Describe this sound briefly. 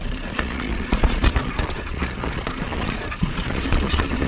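Mountain bike ridden over a rough trail, the bike rattling and clattering with many sharp knocks as it hits the bumps.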